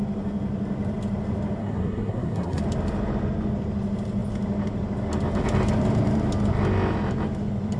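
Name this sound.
bus engine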